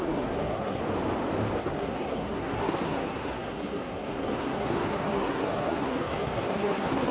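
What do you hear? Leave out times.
Ocean surf.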